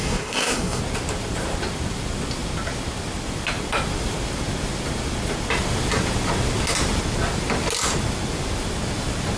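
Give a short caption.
Scattered metallic clicks and clinks of a hand tool, bolts and T-nuts as a linear rail's rod and aluminum mount are bolted together on aluminum extrusion.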